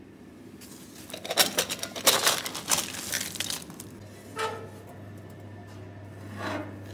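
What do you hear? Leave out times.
Wood pellets clattering against the sheet-metal hopper of a pellet heating stove in several bursts.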